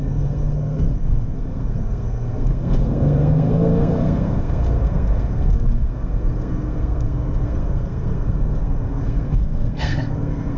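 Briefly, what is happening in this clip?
Dodge Challenger's 392 HEMI V8, fitted with an aftermarket cam, running steadily as the car is driven.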